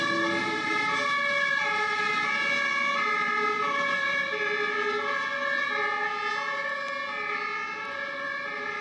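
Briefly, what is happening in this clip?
Fire brigade aerial ladder truck on an emergency run: its diesel engine revs up through the gears as it pulls away.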